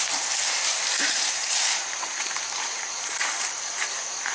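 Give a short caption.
Leafy undergrowth rustling and stems crackling as plants are pulled up by gloved hands, in irregular bursts of small snaps. A steady high insect drone runs behind.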